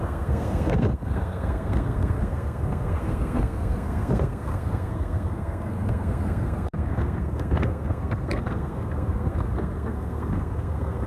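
Wind buffeting the microphone at the window of a moving city bus, a loud steady low rumble mixed with the bus's road noise, with a brief dropout about six and a half seconds in.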